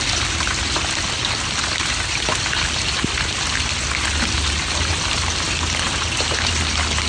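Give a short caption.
Steady rain falling: an even hiss with many scattered sharp ticks of single drops striking nearby surfaces.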